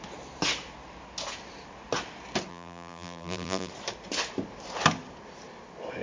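Light knocks and clicks, about a dozen spread unevenly, as a sport mirror is held and shifted against a car door to try its fit. The sharpest knock comes a little after four and a half seconds in.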